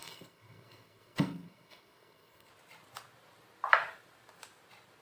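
A few short knocks and taps of a smartphone being picked up and handled, the loudest about one and a half seconds in and another about four seconds in, with faint room tone between.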